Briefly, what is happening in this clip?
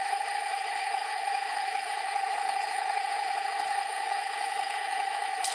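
The Heng Long Tiger I RC tank's built-in sound unit playing a steady simulated engine idle through its small speaker. The tank is switched on and started, with the volume turned down.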